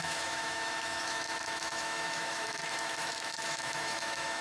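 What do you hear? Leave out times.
Pencil scratching and ticking on a drawing board, in many short scattered strokes, over a steady hum of several tones.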